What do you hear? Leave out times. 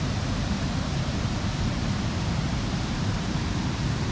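Waterfall close by: a steady, loud rush of falling water.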